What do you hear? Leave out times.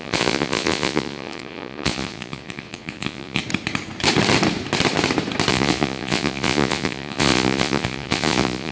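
Fireworks display: a rapid, unbroken string of bangs from aerial shells bursting overhead.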